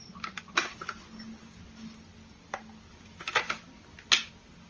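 Sharp metal clicks and taps from a Benelli Nova shotgun's receiver being handled as its trigger-group retaining pins are pushed out: a handful of separate clicks, the loudest near the end.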